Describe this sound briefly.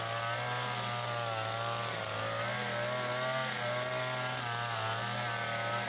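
Fuxtec FX-PS152 two-stroke petrol chainsaw running and cutting wood, its engine pitch dipping under load and picking up again many times.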